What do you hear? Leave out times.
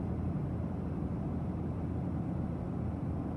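Steady cabin noise of a Boeing 737-900ER in cruise: the even low rumble of its CFM56-7B engines and the airflow around the fuselage.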